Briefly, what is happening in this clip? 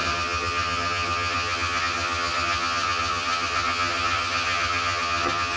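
Honda Transalp's V-twin engine idling steadily.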